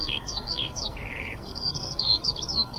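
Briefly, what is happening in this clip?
A songbird singing a fast, unbroken run of short, varied high chirps and trills.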